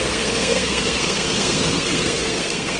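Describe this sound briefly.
Steady rain hiss mixed with road traffic: vehicles passing and horns tooting.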